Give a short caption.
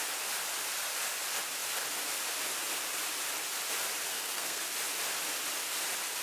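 Waterfall spilling onto rocks and a shallow pool, a steady rushing hiss.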